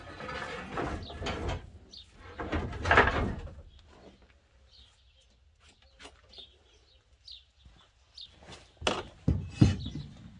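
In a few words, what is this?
tools handling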